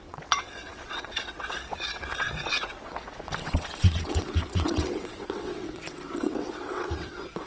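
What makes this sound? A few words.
ladle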